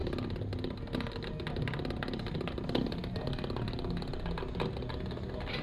Paper Dome, Nantou County - Paper Dome
walking in the Paper Dome